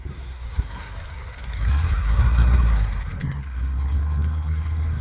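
Cessna 170 light aircraft's piston engine and propeller running at high power on a takeoff roll, growing louder about two seconds in as the plane comes close.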